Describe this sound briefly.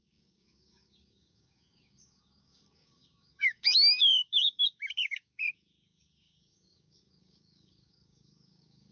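Female Oriental magpie-robin singing.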